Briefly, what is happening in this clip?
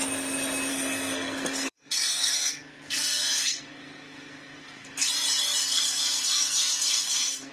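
A small hand tool scrapes and smooths moulding sand in a casting flask.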